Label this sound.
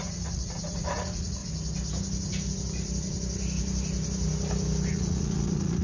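animal call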